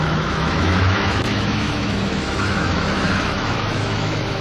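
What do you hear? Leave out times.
Steady vehicle noise: a low engine hum that shifts in pitch, over a continuous wash of road noise.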